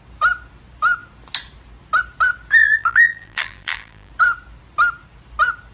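Cockatiels chirping: a run of short, separate calls, about two a second, with a few sharper, higher-pitched calls mixed in.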